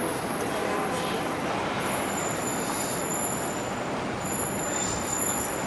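Steady city traffic noise: an even, unbroken background din of road traffic.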